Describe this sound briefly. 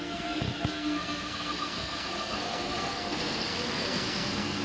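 Rubber-tyred Paris Métro Line 14 train pulling out of the station, running with a steady whine over a rumble.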